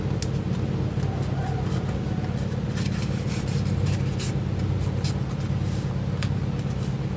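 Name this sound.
paper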